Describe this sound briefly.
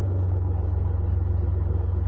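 Ford F-150 pickup engine idling steadily, heard close to the exhaust at the rear of the truck.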